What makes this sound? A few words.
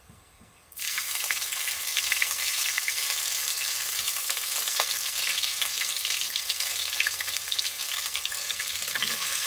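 frying oil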